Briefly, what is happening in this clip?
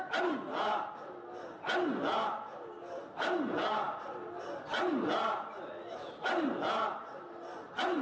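Loud rhythmic zikr chanting by a group of men, led into a microphone.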